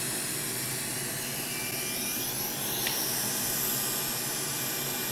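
Hot-air rework station blowing with a steady hiss as the nozzle is brought over the chip to heat it for desoldering.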